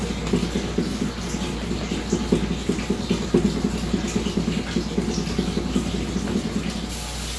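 Cloth rag dabbing and rubbing on a painted tabletop, blotting wet chalk-paint veins: a run of soft, uneven rustling pats that dies away about six and a half seconds in, over a steady low hum.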